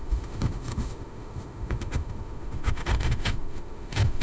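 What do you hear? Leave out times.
Hand carving tool scraping and cutting into a wooden woodcut block, close to the microphone.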